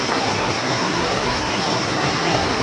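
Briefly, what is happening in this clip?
Steady rush of a stream running over rocks.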